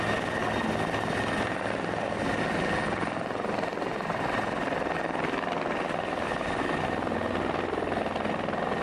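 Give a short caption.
A helicopter in flight, with a steady rotor and engine drone.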